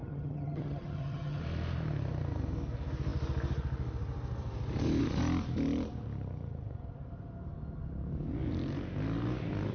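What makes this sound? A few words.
motorcycle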